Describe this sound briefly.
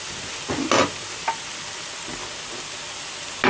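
Grated-potato pancakes sizzling steadily in hot oil in a frying pan. Sharp knocks of kitchenware being set down cut through it a few times.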